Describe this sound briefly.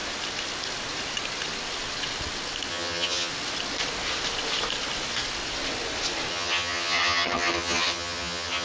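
Handling noise from a small wooden queen cage held in the fingers.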